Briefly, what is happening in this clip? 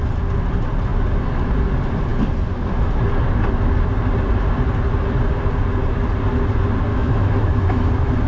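Wind buffeting a bicycle-mounted action camera's microphone while riding through city traffic.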